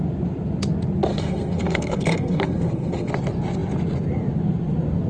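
A quick run of sharp clicks and light rattles over about two and a half seconds, the loudest near the start: small marbles knocking against each other and the hard plastic shell of a ride-on toy car as they are picked out. A steady low hum runs underneath.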